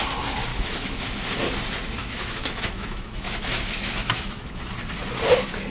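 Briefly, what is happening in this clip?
Thin plastic bag crinkling and rustling as it is pulled off an engine block, with many small crackles.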